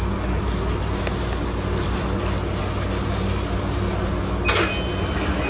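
Running noise inside a JR E235 series commuter train car as it comes into a station and stops: a steady rumble with the low hums of its Mitsubishi full-SiC VVVF traction drive. There is a sharp clack about four seconds in.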